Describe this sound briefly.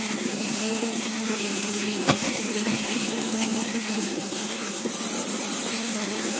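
Jet aircraft noise on an airport apron.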